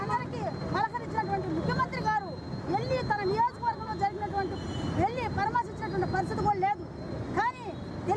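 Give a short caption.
A woman speaking loudly in Telugu without a break, over a steady low rumble of street traffic.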